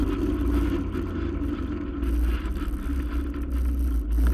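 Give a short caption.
ATV engine heard close up from a camera on the front rack, running loud with a steady note.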